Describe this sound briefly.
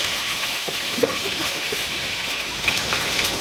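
Already-boiled chicken pieces sizzling and crackling in shallow hot oil in a nonstick frying pan.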